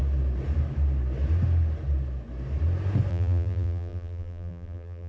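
1984 Toyota 4Runner's carbureted 22R four-cylinder engine revved by hand from the accelerator pedal: a louder low rumble for about four seconds, then it drops back to idle.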